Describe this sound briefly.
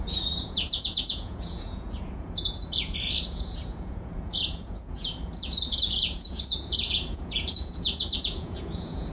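Yellow-fronted canary singing in bouts of rapid, high twittering phrases broken by short pauses.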